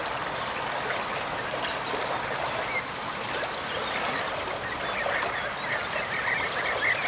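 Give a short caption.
Steady outdoor background noise, an even hiss-like wash.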